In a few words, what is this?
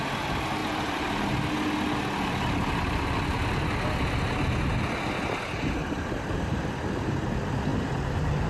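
truck engine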